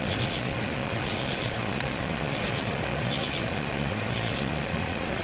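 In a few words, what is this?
insects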